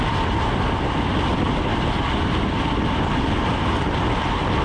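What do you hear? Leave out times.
Steady rush of air over a GoPro's microphone on a moving road-race bicycle, with a faint steady whine running under it.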